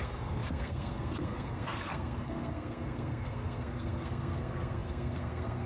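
Light knocks and rustling from a person moving about inside a van while handling a camera, with a few short clicks near the start and about one and two seconds in, over a faint steady hum.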